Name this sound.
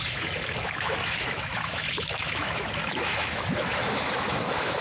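water splashing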